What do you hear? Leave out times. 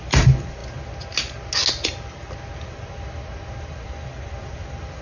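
Spring-loaded desoldering pump (solder sucker) snapping and clicking as it pulls molten solder off an old relay's pins.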